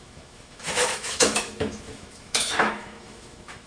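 A kitchen knife cutting into a young coconut's husk: three short bursts of scraping and knocking, about a second apart, as a piece of the top is cut away.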